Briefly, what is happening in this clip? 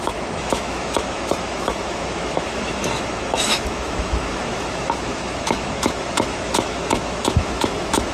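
Cleaver slicing small red onions on a round wooden chopping board.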